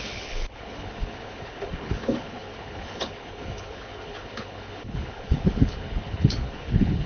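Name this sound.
cordless drill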